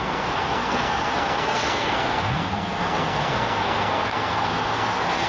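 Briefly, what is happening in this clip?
City street traffic noise.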